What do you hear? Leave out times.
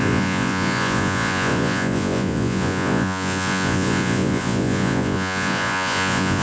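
John Deere combine harvesters and grain-handling machinery running in a field: a loud, steady machine hum with wind noise on the microphone. The sound changes abruptly a few times as it cuts from one machine to another.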